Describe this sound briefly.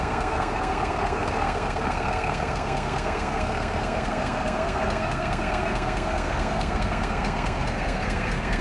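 Diesel engine of a Tata Novus 6x4 concrete mixer truck idling steadily.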